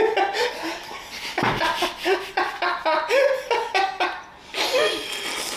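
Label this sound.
laughter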